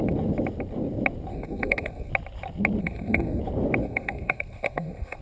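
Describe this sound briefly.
Mountain bike rolling down rough rocky ground, rattling with rapid irregular clicks and knocks over a low rumble of tyres and air that swells and fades.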